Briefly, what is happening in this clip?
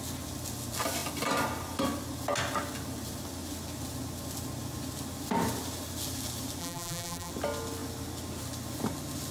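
Salmon sizzling in a frying pan, with a handful of sharp knocks and clinks of a knife and utensils on the counter as cold butter is cut into small cubes.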